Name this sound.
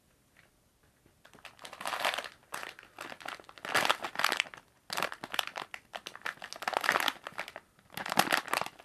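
plastic packaging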